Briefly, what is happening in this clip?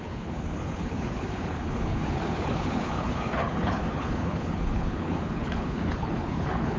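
City street traffic at a busy intersection.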